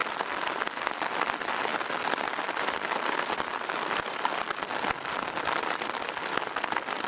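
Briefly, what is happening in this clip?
Rain falling on a nylon tent, heard from inside: a steady hiss of many small drop hits.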